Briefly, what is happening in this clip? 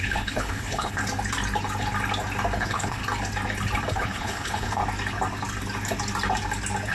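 Aquarium water circulating: a faint, steady trickling and bubbling made of many tiny crackles, over a low steady hum.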